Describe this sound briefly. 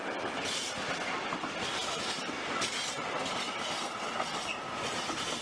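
Mixed freight train of container and tank-container wagons rolling past: a steady rush of steel wheels on rail, broken by irregular clacks as the wheels run over rail joints.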